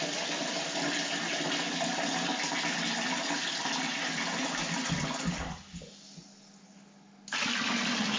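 Cold water running steadily from a tap, stopping about five and a half seconds in; then, near the end, a plastic jug of water poured into a plastic fermenting bucket of beer wort, a louder splashing pour.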